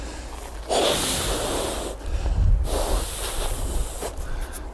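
A man's loud, noisy breaths, several times over, with a low wind rumble on the microphone.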